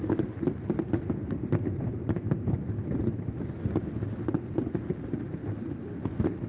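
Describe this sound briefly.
Large aerial fireworks display: a continuous booming rumble from shells going off, with many sharp crackles and bangs coming fast throughout.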